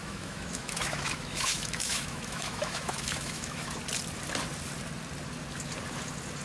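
Water splashing and sloshing in a plastic tub as a bathing macaque thrashes about, with water spilling over the rim. The splashes come in a quick run for about four seconds starting half a second in. A steady low hum runs underneath.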